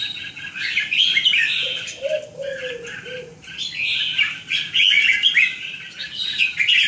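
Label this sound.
zebra dove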